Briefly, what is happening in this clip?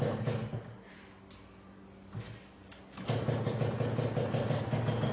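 Yamaha TZM 150's single-cylinder two-stroke engine being kick-started for the first time after ten years laid up, with a larger pilot jet fitted to richen the dry engine.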